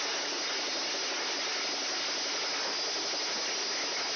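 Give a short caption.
Motorised ice-crushing machine running and grinding a block of ice into crushed ice: a loud, steady grinding noise with a high edge.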